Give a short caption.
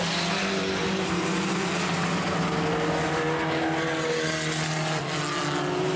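Pickup-truck race engines running hard on a dirt oval, several engine notes rising and falling against one another over a steady loud drone.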